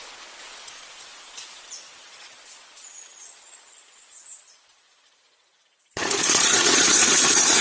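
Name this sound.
pouring water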